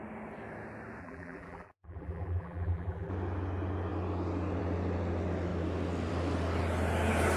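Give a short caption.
Heavy trucks passing on the road.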